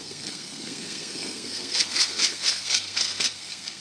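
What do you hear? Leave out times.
Wind and water noise.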